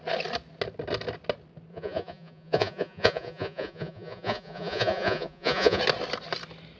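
Handling noise: irregular clicks, knocks and rustling as things are moved about close to the microphone.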